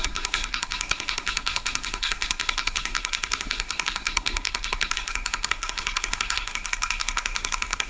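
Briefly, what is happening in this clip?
Fast, continuous typing on a KBD67 Lite mechanical keyboard fitted with stock, unlubed switches: a dense stream of keystroke clacks.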